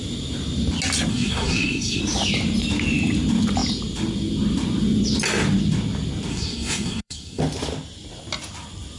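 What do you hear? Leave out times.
A metal pot of soup simmering, with a low steady bubbling and several sharp knocks of chopsticks against the pot.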